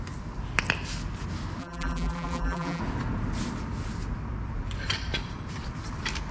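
Metal hand tools being handled at a car's front brake: scattered light clicks and clinks, one sharp click about half a second in, over a low steady hum.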